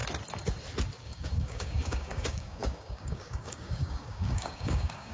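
Someone walking through forest undergrowth: irregular footsteps on leaf litter, with sharp snaps and knocks and leaves brushing past.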